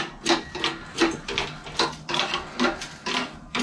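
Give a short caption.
Hydraulic shop press being pumped by hand while pressing a cylinder liner into a diesel engine block.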